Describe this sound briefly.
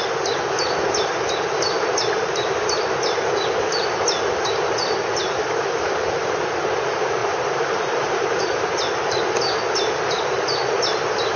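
Stream water pouring over a small concrete weir and rushing down a rocky channel, a steady rush.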